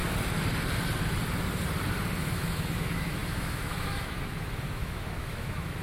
Minquan E. Rd., Taipei City - In the corner
In the corner of the road, Pedestrian, Traffic Sound, Motorcycle sound
Binaural recordings, ( Proposal to turn up the volume )
Zoom H4n+ Soundman OKM II
Taipei City, Taiwan, 15 February, 17:51